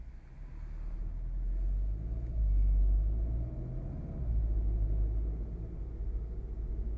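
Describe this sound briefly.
A 2016 VW Golf GTI Performance's 2.0-litre turbocharged four-cylinder engine and road noise heard from inside the cabin while driving at town speeds.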